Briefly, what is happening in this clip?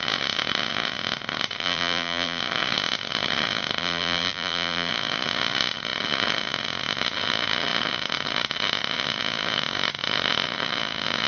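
MIG welder arc running a continuous bead on thick steel, a steady crackling sizzle without a break.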